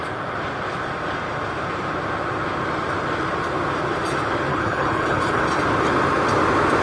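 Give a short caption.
DR1A diesel multiple unit pulling out of a station.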